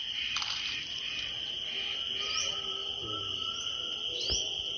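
Steady, high-pitched drone of insects in a field, with three short rising bird chirps over it.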